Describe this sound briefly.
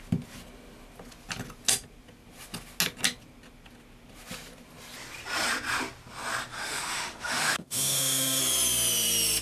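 Wooden parts handled and set down on a workbench, a scattering of knocks and clicks.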